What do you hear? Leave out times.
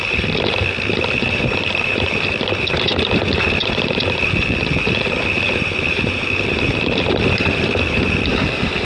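Mountain bike rattling and knocking over a rough, rocky dirt trail, picked up by a Garmin VIRB action camera mounted on the rider or bike, with wind on the microphone. Many short knocks and clatters come from the bumps, over a continuous rushing noise and a steady high tone.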